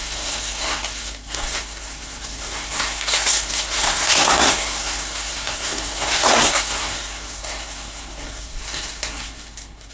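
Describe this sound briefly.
Bubble wrap being handled and pulled open, crinkling and rustling throughout, with about four louder crunches of the plastic.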